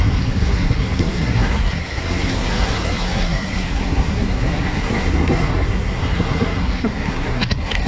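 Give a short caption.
Wind buffeting the microphone of a camera riding on a moving bicycle, over the rumble and rattle of its tyres on gravel and a leaf-covered dirt trail.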